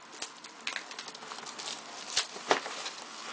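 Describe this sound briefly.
Shrink-wrapped cardboard trading-card boxes being handled and shifted.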